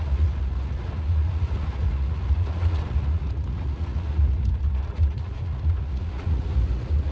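Heavy rain pelting a car's windscreen and roof, heard from inside the moving car, as a steady loud hiss over a deep rumble.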